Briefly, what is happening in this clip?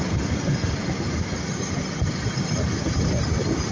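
Vehicle moving along a paved road: a steady rumble of engine and road noise with irregular low thumps.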